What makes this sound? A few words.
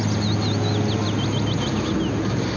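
truck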